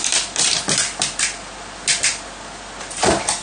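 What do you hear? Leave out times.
Carrion crow bathing in a plastic bucket of water: rapid bursts of splashing and wing-flapping.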